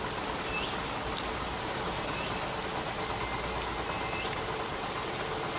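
Steady outdoor ambient noise, a low rumble with hiss over it, and a few faint short chirps scattered through it.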